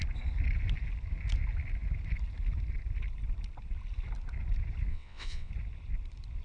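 Wind buffeting the microphone of a bow-mounted camera on a sea kayak, over the hiss and slap of choppy waves along the hull. A few sharp clicks stand out, two near the start and one about five seconds in.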